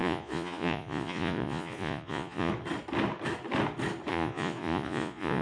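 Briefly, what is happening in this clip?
Manual pull-cord vegetable chopper chopping tomatoes.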